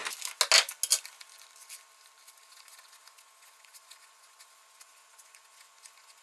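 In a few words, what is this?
embroidery hoop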